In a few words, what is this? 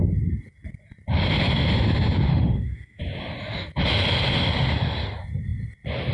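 animal breathing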